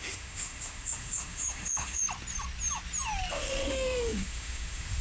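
A dog whimpering: a run of short, falling yelps, then one long whine sliding down in pitch. A low rumble swells near the end.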